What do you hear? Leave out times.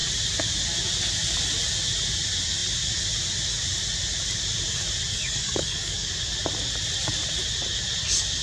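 Steady high-pitched drone of an insect chorus, with a low rumble underneath and a few faint clicks and short squeaks.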